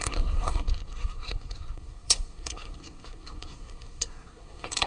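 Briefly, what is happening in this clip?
Irregular clicks, clinks and knocks of small hardware and a plastic switch housing being handled as an old battery disconnect switch is worked loose, over a low rumble.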